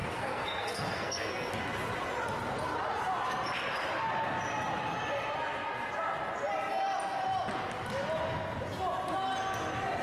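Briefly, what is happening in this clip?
Basketball game in a gym: a ball bouncing on the hardwood floor amid continuous shouting and calling from players and spectators, echoing in the large hall.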